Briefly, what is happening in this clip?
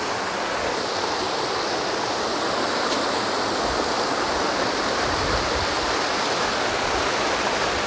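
Rushing water of a forest stream and waterfall: a steady hiss that grows gradually louder.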